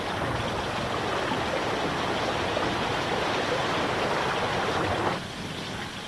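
Steady rushing noise that drops suddenly to a quieter hiss about five seconds in.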